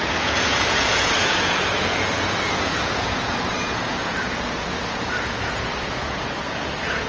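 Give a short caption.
Steady road traffic.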